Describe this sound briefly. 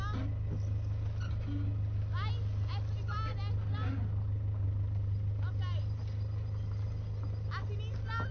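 A motorhome's engine running low and steady as the vehicle crawls past at walking pace, with voices calling out over it.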